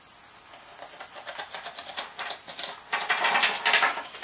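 Packing tape on a cardboard box being cut and scraped open by hand: a quick run of small scratching clicks that starts about a second in and gets louder and denser for the last couple of seconds.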